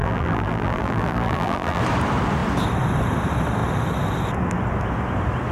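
Steady outdoor background noise: a low rumble with a hiss over it, even throughout, with no clear bird calls.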